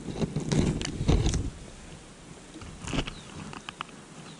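Leafy weeds being pulled and handled close to the microphone: rustling stems and leaves with a cluster of sharp snaps and knocks in the first second and a half, a few more around three seconds in, then softer rustling.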